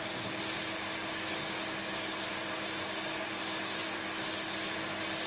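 Sanding block with 120-grit paper rubbing backwards and forwards over body filler on a steel van door, a steady rasping at about two strokes a second, with a steady hum underneath. The filler is being blocked flat to shape.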